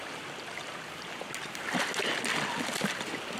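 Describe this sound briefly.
Pond water sloshing and splashing as a shot beaver is handled in the shallows at the bank, with dry reeds and brush crackling.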